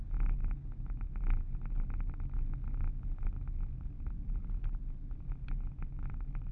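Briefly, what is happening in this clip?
Road and engine noise heard from inside a moving vehicle's cabin: a steady low rumble, with frequent small clicks and rattles.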